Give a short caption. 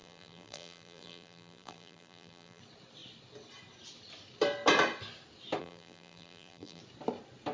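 Rice-flour dumplings dropped one by one into a pot of boiling water, with soft plops and light knocks against the metal pan.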